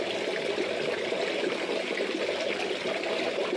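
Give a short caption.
Water pouring and splashing steadily into a fish pond: a continuous trickling rush.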